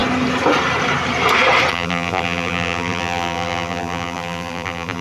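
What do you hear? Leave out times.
JCB crawler excavator's diesel engine and hydraulics running.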